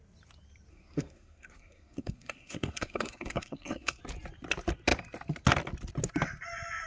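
Close rustling and irregular clicking from a freshly caught fish, cast net and dry straw being handled, starting about one and a half seconds in. A short pitched call comes near the end.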